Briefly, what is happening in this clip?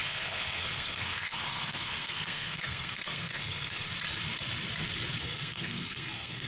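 Chili spice paste sizzling in hot oil in a wok over a wood fire, the hiss slowly easing, while a metal spatula clinks and scrapes against the pan.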